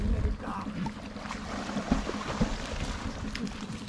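Water sloshing and splashing as people wade chest-deep through a weedy channel, churning the water to drive fish toward a net.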